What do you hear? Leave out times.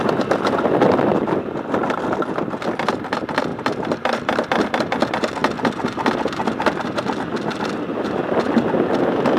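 Summer toboggan sled running down a stainless steel trough, a continuous rattling rumble with fast clatter throughout.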